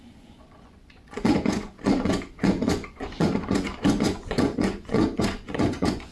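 Rapid run of short squeaks and creaks, roughly two to three a second, from a 1:18 scale die-cast Range Rover Sport model as it is pressed on the roof and worked at the front end. The run starts about one and a half seconds in and stops shortly before the end.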